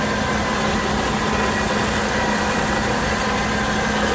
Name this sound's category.
Sound effects > Other mechanisms, engines, machines